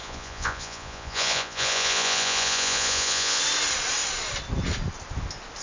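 Power drill working into a wooden post: a short burst, then a steady run of about three seconds, followed by a few knocks.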